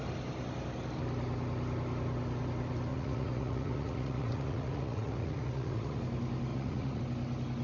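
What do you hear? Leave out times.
Fishing boat's inboard engine running steadily with a low hum.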